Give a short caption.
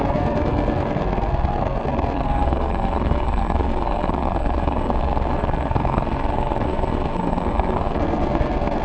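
Infrared signals from several TV remote controls, turned into sound by a light-to-sound converter and layered together: a dense, steady, rapid pulsing buzz.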